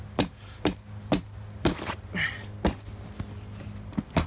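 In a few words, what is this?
sword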